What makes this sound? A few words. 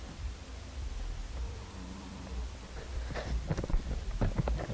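camera handling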